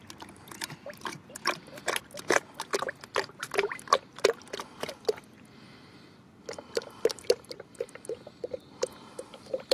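Drained transmission oil poured from a black plastic container into a plastic pitcher, glugging in quick irregular pops as it pours. The pops ease off briefly about five seconds in, then resume.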